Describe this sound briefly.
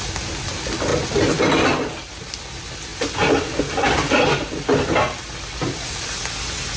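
Vegetables and mushrooms sizzling as they sauté in a pan, with several clatters of a spatula against the pan.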